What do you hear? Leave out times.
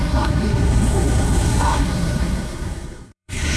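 A vessel's marine diesel engine running steadily with a low hum.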